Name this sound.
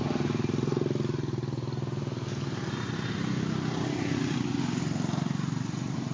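engine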